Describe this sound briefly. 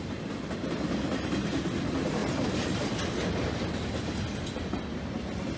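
An empty continuous welded rail train's rack flatcars rolling past: a steady rumble of steel wheels on the rails, with scattered clicking and clacking.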